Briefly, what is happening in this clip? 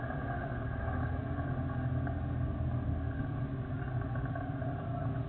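Boeing 747-8F's four GEnx turbofans running at taxi power: a steady jet rumble with a thin whine above it.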